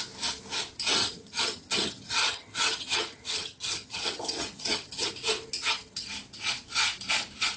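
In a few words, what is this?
razor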